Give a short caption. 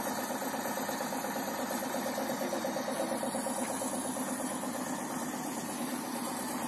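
Stationary engine running steadily on wood gas from a farm-built gasifier, driving a generator.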